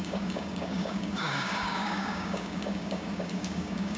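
A person sighing once, a short breathy exhale about one and a half seconds in, over a steady low room hum with faint regular ticking.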